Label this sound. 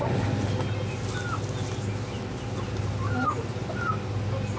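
chicken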